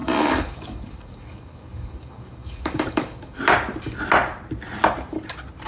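Kitchen knife chopping a cucumber on a wooden cutting board: a few light taps, then three sharper knocks of the blade against the board about two-thirds of a second apart.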